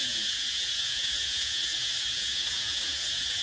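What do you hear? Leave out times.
Steady, high-pitched chorus of insects droning without a break.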